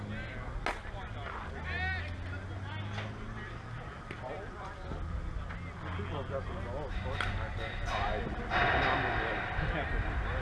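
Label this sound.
softball bat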